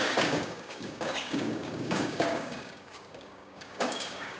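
Metal electrical subpanel enclosure being worked loose and pulled out of its wall opening: a run of clattering knocks and scraping, several sharp hits through the stretch, with one loud knock near the end.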